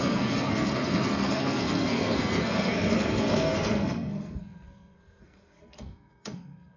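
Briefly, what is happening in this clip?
Boxford Model A/AUD lathe running with a steady machine hum from its motor and gearing.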